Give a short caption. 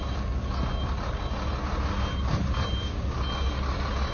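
Articulated heavy truck's diesel engine running steadily as it manoeuvres, with its reversing alarm beeping in a steady repeated pattern.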